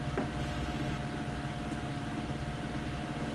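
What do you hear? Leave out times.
Steady hum of an electric fan running, with a few light clicks and clinks as small engine parts of the carburetor linkage are handled.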